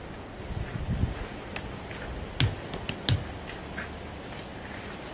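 A few scattered sharp clicks and light knocks, irregularly spaced, from tent pegs being worked into the ground at the base of a tent.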